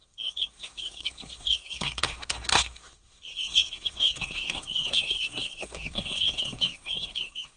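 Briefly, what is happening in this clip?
Baby chicks peeping.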